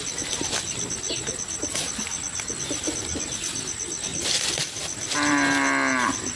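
A large farm animal mooing twice in the second half. Each call lasts about a second and falls in pitch, and the second runs on past the end. A sharp snap comes just before the first call, over faint ticks and rustles from grass being cut.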